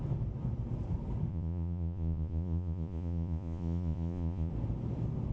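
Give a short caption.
Car driving steadily on a city road: a continuous low rumble of engine and tyre noise, with no sudden changes.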